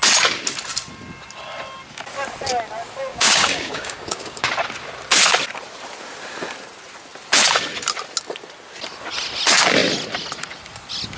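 Five shotgun shots at flying doves, spaced about two seconds apart, each a sharp crack with a short echoing tail.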